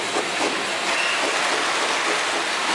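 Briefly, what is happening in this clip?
Automatic bottle capping and labeling line running: conveyor and machinery clattering steadily as plastic bottles rattle along the line, with a faint steady hum through much of it.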